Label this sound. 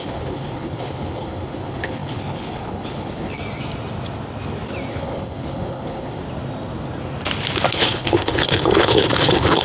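mortar and pestle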